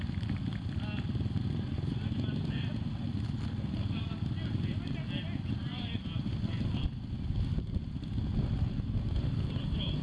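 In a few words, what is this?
motorcycle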